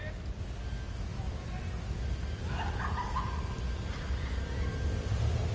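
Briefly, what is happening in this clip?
Jeep Wrangler YJ engine working in low gear as it crawls down into and through a dirt hole.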